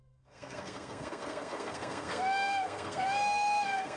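Small narrow-gauge steam locomotive running along the track with a steady rushing, then sounding its steam whistle twice over it in the second half: a short blast, then a longer one.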